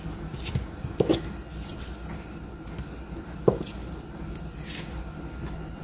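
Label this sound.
knife chopping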